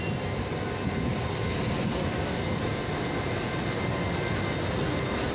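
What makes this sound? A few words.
train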